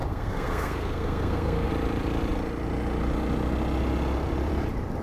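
Motorcycle engine running steadily while the bike is ridden along at road speed.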